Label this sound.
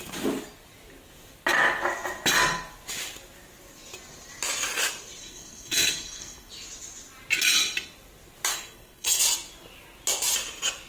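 spoon and pot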